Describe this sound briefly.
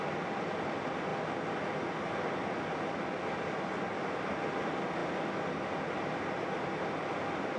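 Airbus A320-214 with its CFM56 engines idling while it holds still on the runway: a steady, even rush of noise with a thin constant whine.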